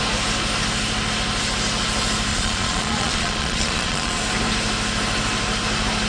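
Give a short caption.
A large vehicle's engine idling steadily, a constant low hum that never changes in level.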